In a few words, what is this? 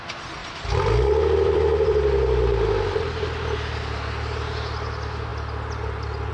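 car engine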